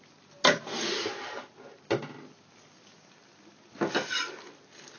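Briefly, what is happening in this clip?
A taped black plastic mailer being handled and torn open, with plastic crinkling and tearing in irregular bursts and bubble wrap rustling as the wrap is pulled back. A few sharp knocks stand out.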